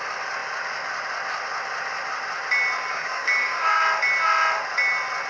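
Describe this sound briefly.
Soundtraxx Tsunami sound decoder in an HO-scale GP38 model, playing an EMD diesel running steadily through its small speaker.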